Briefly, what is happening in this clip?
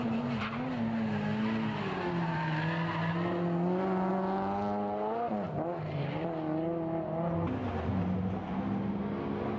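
Race-prepared Honda Civic hatchback's engine revving hard, its pitch climbing and dropping again and again with gear changes and lifts for the corners, with tyres squealing through the turns.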